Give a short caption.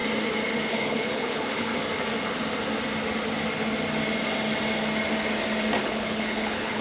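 ILIFE V5S robot vacuum running steadily across a hard floor.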